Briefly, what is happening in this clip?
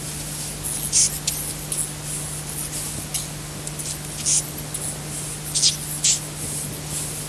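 Garbled audio of a scrambled analogue pay-TV broadcast recorded off air on VHS: a steady low hum under hiss, broken by irregular sharp crackling clicks.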